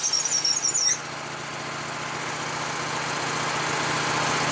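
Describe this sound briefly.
Wood-Mizer LT15 bandsaw mill's gasoline engine running steadily.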